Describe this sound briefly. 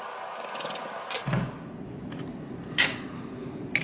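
Small sharp plastic clicks and taps, about half a dozen, as the battery is seated in a Xiaomi Redmi 2 and its plastic back cover is pressed on, the cover's clips snapping into place; a faint steady background hum before them.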